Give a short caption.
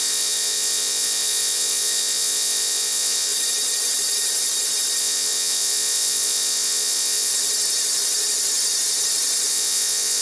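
RMC V40 CNC mill boring a sleeved Excelsior motorcycle cylinder, its spindle running steadily with a high whine and hiss.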